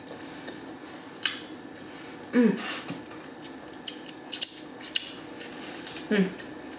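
Close-up eating sounds: wet mouth smacks and clicks from chewing rib meat and licking dry rub off the fingers, with two short voiced "mm" sounds, the louder one about two seconds in. Near the end a small plastic sauce cup clicks as it is picked up from the takeout containers.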